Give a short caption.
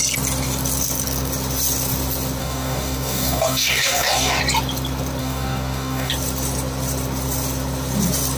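Water poured from a steel mug into an aluminium pot of raw rice.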